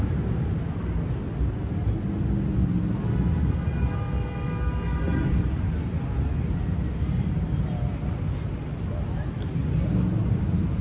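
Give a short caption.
City street traffic.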